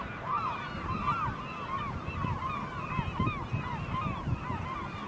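A large flock of gulls feeding over a herring run, calling all at once: many short, overlapping calls with no break, over a low steady rumble.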